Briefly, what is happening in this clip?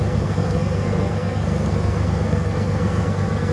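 A vehicle engine idling steadily: a constant low drone with no change in speed.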